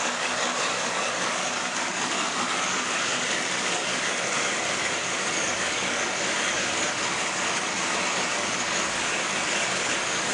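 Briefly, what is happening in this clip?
Corn-cleaning machine running: a small petrol engine drives its mesh-screen sieve while dried corn kernels pour through and rattle down the chute into a sack. A steady, even mechanical din with a constant hum underneath.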